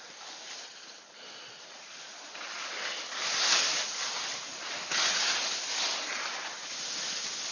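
Skis hissing over snow with wind rushing on the microphone as the filming skier moves downhill, growing louder from about two seconds in, with a few surges.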